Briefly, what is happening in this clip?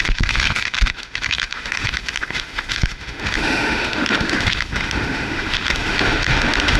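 Snowboard riding over snow: the board's base and edges hiss and scrape, broken up by many short knocks and clicks as it chatters over chopped-up powder.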